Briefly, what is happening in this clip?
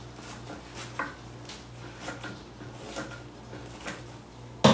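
Handling noises on a work table.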